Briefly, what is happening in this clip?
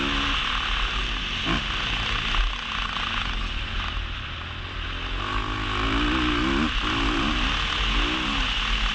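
Honda CRF450 single-cylinder four-stroke motocross engine revving hard on track.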